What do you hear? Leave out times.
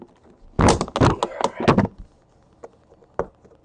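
Hard-shell card box case being handled: scattered knocks and sharp clicks.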